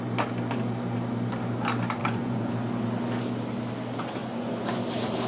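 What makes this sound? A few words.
hand tools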